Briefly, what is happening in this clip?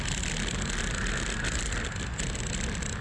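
Wind rushing over the microphone of a camera on a road bike during a fast descent, with tyre hiss on the asphalt.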